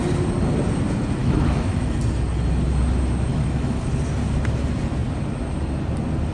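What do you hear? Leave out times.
Empty coal hopper cars of a freight train rolling away on jointed track, the wheel and rail rumble slowly fading.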